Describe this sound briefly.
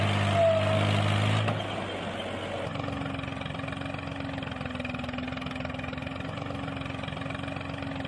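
A motor running steadily with a low hum.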